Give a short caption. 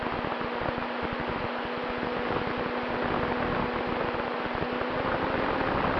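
Onboard sound of a radio-controlled model Cessna 188's motor and propeller.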